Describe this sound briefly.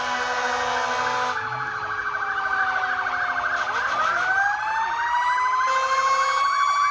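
Several fire engine sirens sounding at once as the trucks pass.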